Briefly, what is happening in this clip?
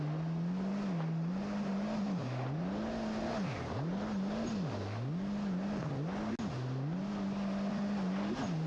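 Yamaha GP1800R SVHO jet ski's supercharged four-cylinder engine running hard. Its pitch drops and climbs back again many times as the throttle is eased and reopened, over rushing wind and water noise.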